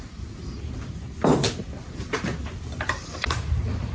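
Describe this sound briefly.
Dishes being set down on a table: scattered clinks and knocks of plates, bowls and glasses.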